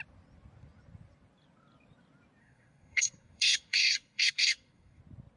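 Black francolin calling: a quick series of five loud, harsh, grating notes about two and a half seconds in, lasting about a second and a half. A brief, fainter double note comes right at the start.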